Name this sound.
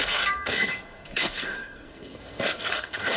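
shovel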